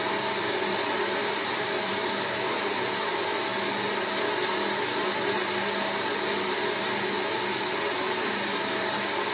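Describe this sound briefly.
Jewellery bench polishing motor running steadily with a high whine while amber is polished on its spinning wheel.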